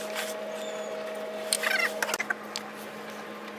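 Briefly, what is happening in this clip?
Scattered sharp clicks and taps of hand tools on a heavy-duty diesel engine's exposed valve train, over a steady hum.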